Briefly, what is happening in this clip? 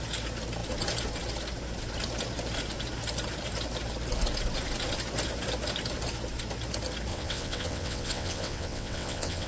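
Heavy rain pattering and ticking steadily on a bedroom window pane, heard from inside, with a steady low hum underneath.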